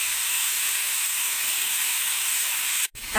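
Steady sizzling hiss from a frying pan of freshly cut pear pieces on a gas stove, with a few faint clicks of pieces settling at the start. The sound cuts out abruptly for a moment near the end.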